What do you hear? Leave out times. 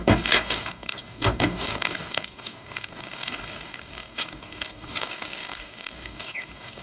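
Glossy slime mixed with blue glitter being kneaded, stretched and folded by hand: irregular sticky clicks and pops.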